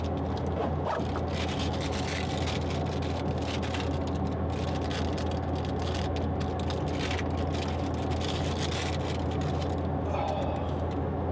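Camper air conditioner running off a battery through an inverter, a steady low hum, with rustling and clicking as small items are handled close by.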